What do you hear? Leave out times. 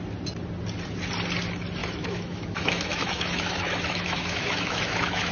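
Water splashing and sloshing in a stainless steel pan of ice water as a mass of blanched greens is plunged in and swirled around.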